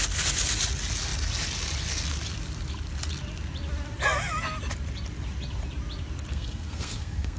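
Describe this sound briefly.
Insect buzzing.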